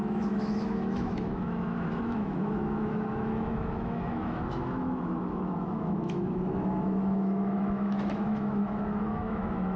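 Go-kart at speed with the engine sound piped through a speaker behind the seat, its pitch following the throttle and dipping slightly now and then, plus a few short knocks.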